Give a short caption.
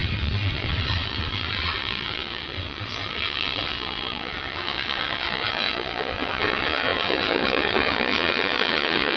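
Freight train rolling past: the steel wheels of covered hoppers and tank cars running on the rails in a steady, continuous noise.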